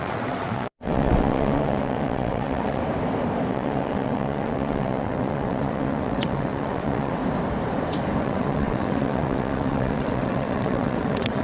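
Steady rush of river water and wind on the microphone, cut off for an instant about half a second in. A few sharp snips of scissors cutting shrimp bait stand out over the rush in the second half.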